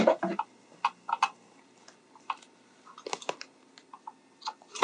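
A sewing machine's last few stitches, then scattered light clicks and handling noises as the fabric is drawn out from under the presser foot and the threads are snipped with scissors, with a louder rustle near the end.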